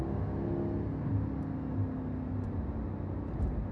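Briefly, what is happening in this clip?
Porsche 911 GT3 RS (991.2) 4.0-litre naturally aspirated flat-six heard from inside the cabin. It accelerates away in several rising pulls, the pitch dropping back at each upshift.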